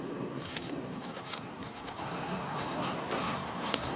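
Fillet knife slicing through a largemouth bass on a wooden cutting board: quiet wet cutting and scraping, with a few small clicks.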